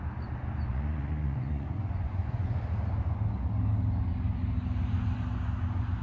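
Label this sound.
diesel locomotive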